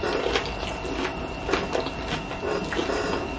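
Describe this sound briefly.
Close-up chewing of a mouthful of nachos loaded with cheese dip and sour cream: irregular small clicks and smacks of the mouth working the softened tortilla chips.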